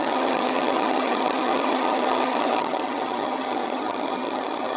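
Presonus R65 studio monitor, its back panel removed, playing a steady hiss of test noise for level calibration before a frequency measurement. The noise cuts off suddenly near the end.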